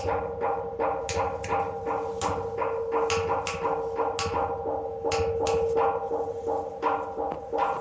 playing concrete pole with microphones inside.